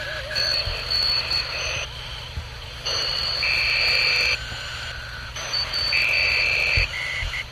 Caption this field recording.
Shortwave reception. Recorded Nov 2001 Wendover, UT in the CLUI residency support unit during my first of many trips to this terminal landscape, on the fringe of the edge of the known world.